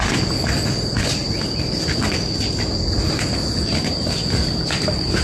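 Footsteps along a forest trail, a few quick steps and then sparser ones, under a steady high-pitched insect note.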